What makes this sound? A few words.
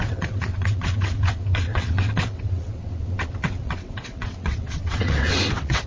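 paintbrush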